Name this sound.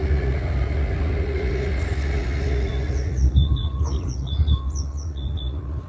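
birds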